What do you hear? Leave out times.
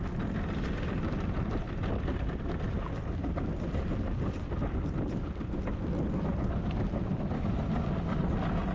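Strong sea wind buffeting the microphone on a small open fishing boat, a steady rushing noise.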